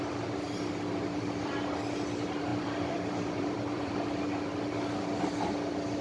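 MTR M-Train car interior with the train in motion: rumbling wheel and running noise under a steady, loud howl held at one pitch. This is the 'ghost howl' (鬼叫) that this set, A273/A258, is known for.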